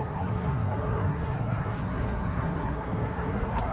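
Steady outdoor background noise with a faint, even engine-like hum, and a short click just before the end.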